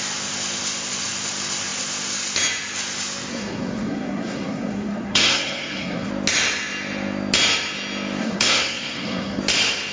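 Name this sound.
hammer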